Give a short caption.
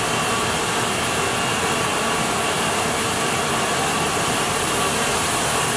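Steady machine-shop din from rows of CNC machining centres running, a constant even noise with a faint steady whine in it.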